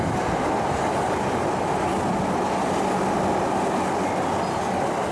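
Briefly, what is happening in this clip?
JR East E259 series Narita Express electric train running past the platform at speed: a steady, loud noise of wheels on rail and train running noise that does not let up.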